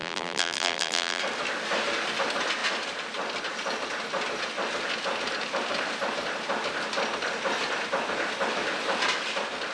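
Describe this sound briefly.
Ammunition production machinery running: a continuous dense metallic rattling and clatter with a hiss, like metal cases moving through feeders.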